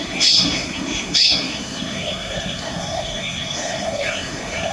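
Plum-headed parakeet giving two loud, short, shrill calls about a second apart, then a few fainter similar calls near the end.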